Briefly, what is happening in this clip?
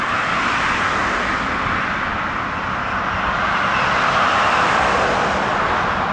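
Street traffic: cars passing one after another.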